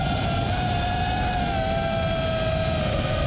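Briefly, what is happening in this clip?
FPV quadcopter's brushless motors and propellers whining.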